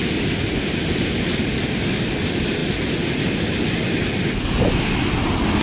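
Water pouring over a low concrete weir and churning in the pool below: a steady rushing noise that stays level throughout.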